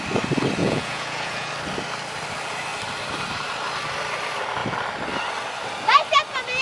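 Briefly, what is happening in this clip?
Remote-control toy construction vehicles, a tracked excavator and a dump truck, running on a concrete path with a steady small-motor whir. High children's voices call out now and then over it.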